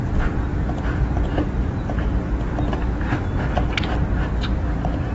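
A few faint, scattered clicks from a computer mouse, over a low, steady hum.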